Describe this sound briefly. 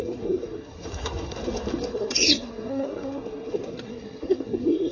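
Many domestic pigeons cooing steadily in a loft, with a few brief high chirps breaking in now and then.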